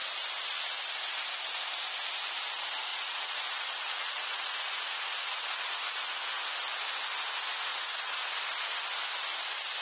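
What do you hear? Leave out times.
Pagsanjan Falls pouring into its plunge pool: a steady, even hiss of falling water with little bass.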